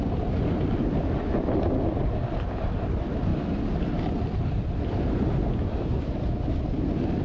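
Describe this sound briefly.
Wind rushing over the camera microphone while riding a snowboard down a groomed run, mixed with the board sliding over packed snow.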